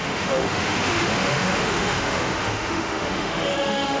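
A road vehicle passing close by: a rush of traffic noise that swells over the first second, holds, and eases off near the end.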